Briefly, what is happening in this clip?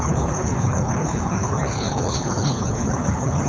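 Night insect chorus: crickets keep up a continuous high-pitched trill.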